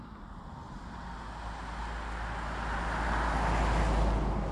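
A road vehicle passing by, a steady rushing noise with a low rumble that grows louder to a peak about four seconds in and then begins to fade.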